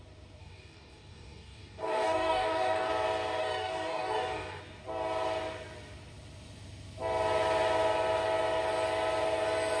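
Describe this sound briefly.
Diesel freight locomotive horn sounding the grade-crossing signal, two long blasts, a short one and a final long one, over the steady low rumble of the locomotives.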